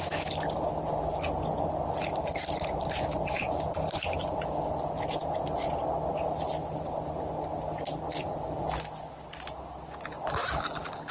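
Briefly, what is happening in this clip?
Slime being squeezed, folded and stretched by hand, making scattered sticky crackles and clicks.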